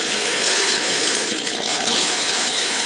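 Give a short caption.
Stihl two-stroke chainsaw cutting into wood, its engine pitch repeatedly rising and falling as the chain bites and eases off.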